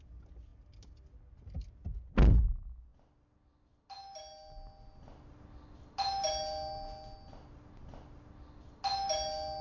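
A loud thump about two seconds in, then, after a brief silence, a two-tone ding-dong doorbell chime rings three times, a couple of seconds apart, each chime ringing on and fading.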